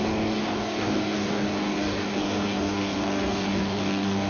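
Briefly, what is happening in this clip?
Vehicle engine under way, recorded from an onboard camera with steady wind and road noise.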